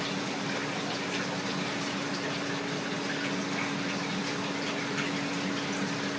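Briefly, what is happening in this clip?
Steady rushing and trickling of water circulating in a large saltwater reef aquarium, over a constant low pump hum.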